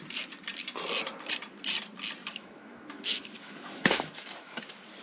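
Hand ratchet with an 8 mm socket backing out the screws of a motorcycle engine's alternator cover: short, irregular spells of ratchet clicking, then one sharp knock about four seconds in.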